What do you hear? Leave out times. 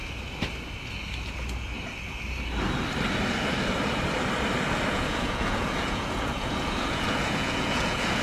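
Gas ring burner under a lead-melting pot, burning with a steady rushing noise.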